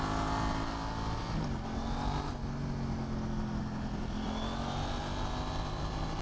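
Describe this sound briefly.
KTM 790 Duke's parallel-twin engine through an Arrow Pro-Race exhaust, heard while riding, its pitch climbing and falling again and again as the bike accelerates and backs off through the bends.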